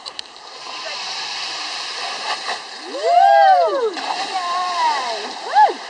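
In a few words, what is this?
wakeboard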